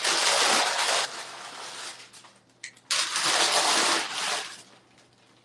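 Rustling of a thin white cover sheet and the freshly pressed garment being pulled off a heat press and handled, in two stretches of crinkling with a click between them.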